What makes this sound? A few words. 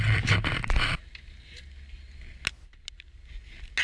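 camera handling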